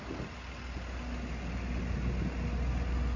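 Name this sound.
vehicle engine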